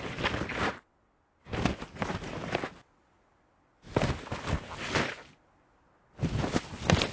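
Skis cutting and landing through deep powder snow: four separate bursts of rushing, crunching snow, each a second or so long, with silence between them.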